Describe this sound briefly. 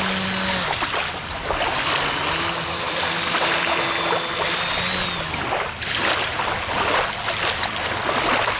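A homemade radio-controlled boat's motor running on the water.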